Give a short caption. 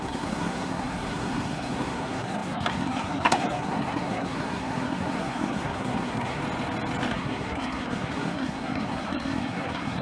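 Truck's diesel engine running steadily to power a hydraulic loader crane.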